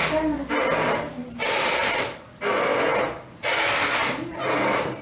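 Heavy, rapid breathing close to the microphone: rasping breaths about once a second from a frightened person during strong earthquake shaking.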